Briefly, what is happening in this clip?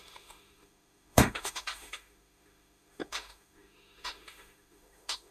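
A spiral-bound photo book being closed and handled.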